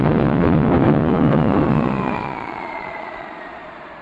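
Early Whittle gas-turbine jet engine on a test stand, running with a loud roar that began just before. After about two seconds the roar dies away and the turbine's whine falls steadily in pitch as the engine runs down.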